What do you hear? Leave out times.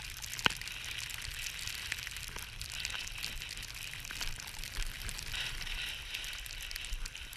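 Skis sliding and carving over snow.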